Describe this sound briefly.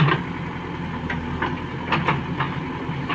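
JCB 3DX backhoe loader's diesel engine running steadily while the backhoe digs, with many sharp knocks through the first two-thirds.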